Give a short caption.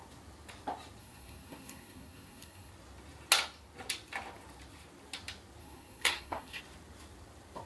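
Light clicks and taps from hands and a screwdriver working the plastic and metal parts of an HP LaserJet Pro MFP M26a as the printer is taken apart and its top unit lifted off.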